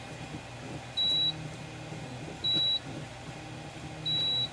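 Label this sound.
multimeter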